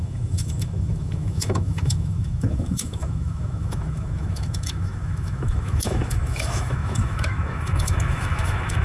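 Scattered light clicks and taps of a fuel injector and the metal fuel rail being handled as the injector is pushed and twisted into its port on the rail, over a low steady rumble.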